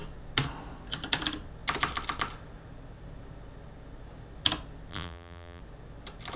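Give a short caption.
Typing on a computer keyboard: short runs of quick keystrokes with pauses between them, over a faint steady low hum.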